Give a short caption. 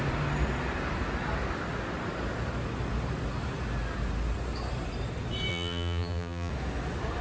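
Steady city street traffic noise from cars and buses on the adjacent street.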